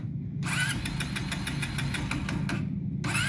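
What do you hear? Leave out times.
Honda Cargo 150's single-cylinder engine being turned over by its electric starter in three attempts. Each attempt opens with a rising starter whine, with short pauses between, and the engine fails to catch for lack of fuel.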